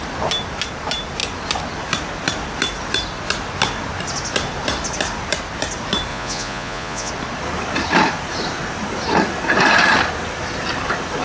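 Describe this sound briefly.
Hammer tapping tent pegs in gravel ground.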